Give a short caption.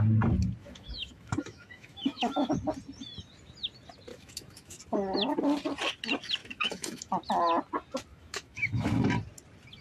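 Chickens clucking on and off, with scattered knocks and clatter of metal pots being handled and a few heavier thumps.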